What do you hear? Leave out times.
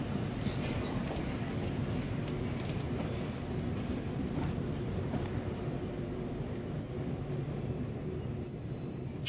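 Narrow-gauge (891 mm) steam train heard from on board.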